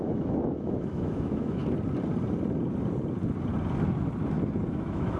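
Motorbike engine running steadily while riding, with wind buffeting the microphone.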